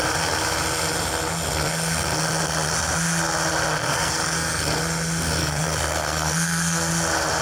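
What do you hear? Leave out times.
Ryobi 40V battery string trimmer running with its spinning line cutting through tall, overgrown centipede grass.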